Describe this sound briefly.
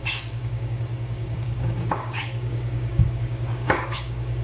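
Kitchen knife slicing the peel off a whole pineapple on a wooden cutting board.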